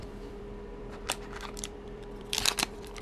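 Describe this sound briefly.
Foil Magic.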